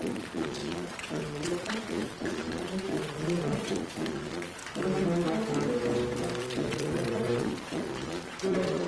rain + rehearsal
rain on leaves, saxophone rehearsal.
recorded oct 16th, 2008.